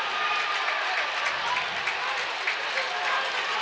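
Ballpark crowd applauding after an out, an even wash of clapping and crowd noise with faint voices mixed in. It breaks off briefly near the end.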